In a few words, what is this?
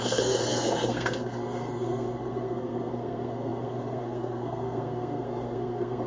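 water tap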